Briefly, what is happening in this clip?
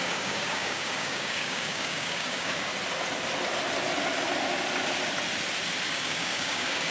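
Several battery-powered Plarail toy trains running at once on plastic track: a steady mix of small gear motors whirring and wheels rattling over the track, with faint motor whines coming and going as trains pass.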